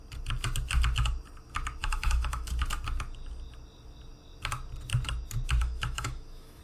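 Typing on a computer keyboard: three runs of quick keystrokes with short pauses between them.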